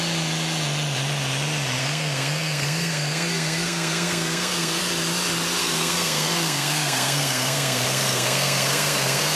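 Super farm pulling tractor's turbocharged diesel engine running flat out under load while pulling the sled. Its pitch wavers rapidly for a few seconds, then holds steady. Its note drops off suddenly near the end as the throttle comes off at the end of the pull.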